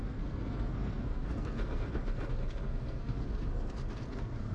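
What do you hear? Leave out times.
Automatic tunnel car wash heard from inside the car's cabin: water and foam spraying and wash cloths slapping against the body and windshield over a steady low rumble.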